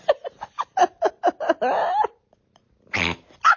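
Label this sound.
laughter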